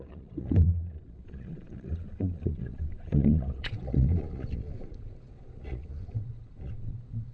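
Water churning and splashing around a sea kayak as it rolls under and back upright with a Greenland paddle, muffled while the deck camera is submerged. Sharp splashes come about half a second in and again about three and a half seconds in.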